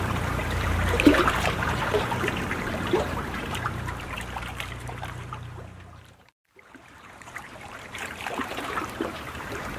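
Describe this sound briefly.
Sprint kayak paddle blades splashing into the water, with many small sharp splashes over a low rumble.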